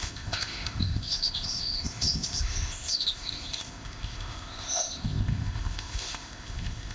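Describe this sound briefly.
Small birds chirping and singing, scattered short high calls, over a steady low rumble.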